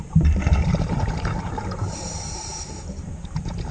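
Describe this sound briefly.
Scuba diver breathing through a regulator underwater.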